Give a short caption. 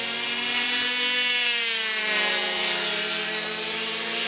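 Small glow engine of a control-line Brodak Ringmaster model plane, an OS .25 LA, running steadily in flight.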